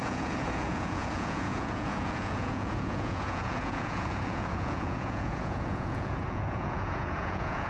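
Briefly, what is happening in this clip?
Airbus A330's jet engines at takeoff thrust during the takeoff roll on a wet runway.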